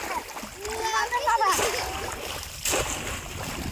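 Water splashing, with two sharp splashes about two and three seconds in, over a steady wash of water noise. A brief high voice call comes about a second in.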